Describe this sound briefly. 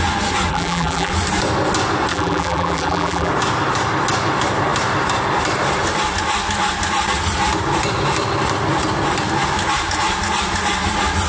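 Power hammer striking a glowing bar of hot steel in rapid, steady repeated blows, with the machine's motor running underneath.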